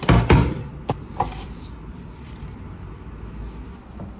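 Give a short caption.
Kitchen handling sounds.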